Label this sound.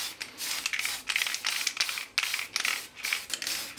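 spray can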